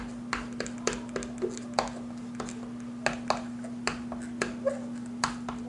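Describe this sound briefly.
Chalk tapping and scratching on a chalkboard as words are written.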